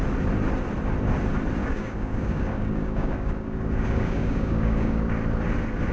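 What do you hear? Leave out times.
KTM Duke 200's single-cylinder four-stroke engine riding under way, its note climbing and dropping sharply with each upshift as it accelerates through the gears.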